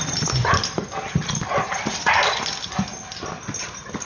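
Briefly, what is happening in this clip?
An English pointer and an Italian greyhound puppy play-fighting.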